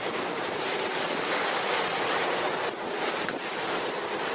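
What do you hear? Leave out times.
Steady wind buffeting the microphone over rushing water and a boat engine running.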